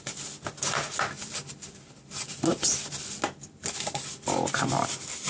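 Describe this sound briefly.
Folded cardstock being handled: scattered light rustles, taps and scrapes of paper as the flaps of a small paper box are tucked in and pressed down.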